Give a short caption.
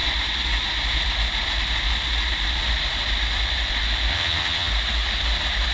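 Steady in-flight noise in a glider cockpit on aerotow: a rush of airflow with a hissing whine, over a deep rumble of wind buffeting the microphone.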